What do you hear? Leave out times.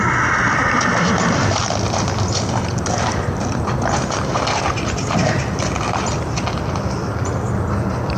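Thoroughbred horse's hooves clopping and shuffling on gravel at the mouth of a horse trailer.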